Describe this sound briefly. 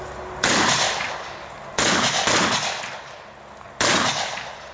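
Shotgun fired about a dozen times in quick pairs and singles, each shot a sharp crack with a short ringing tail.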